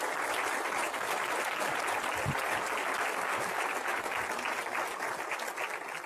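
Audience applauding, a dense patter of claps that gradually fades away near the end.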